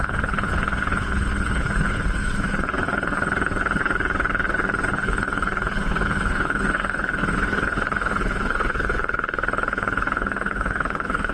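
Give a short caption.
Helicycle kit helicopter's turbine engine and rotor heard from inside the cockpit: a steady high whine over a low rumble as the machine descends to land.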